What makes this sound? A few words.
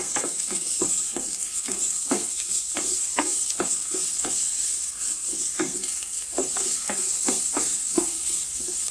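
frying pan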